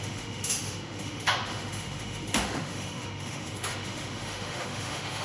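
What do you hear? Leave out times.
A few sharp clinks of a saucepan and whisk knocking against a stainless-steel mixing bowl.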